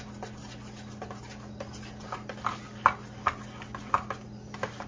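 A spoon beating pumpkin and egg batter in a stainless steel bowl, with irregular clicks of the spoon against the bowl, louder and closer together in the second half.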